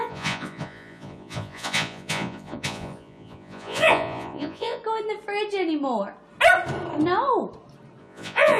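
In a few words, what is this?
puppy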